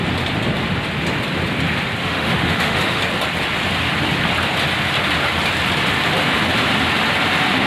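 Steady rain pouring down, with a low rumble of thunder underneath that swells near the end.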